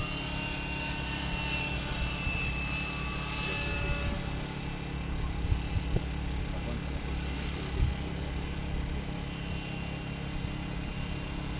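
Electric RC model helicopter flying overhead: a steady rotor drone with a high motor-and-gear whine that shifts in pitch as it manoeuvres, over a low rumble.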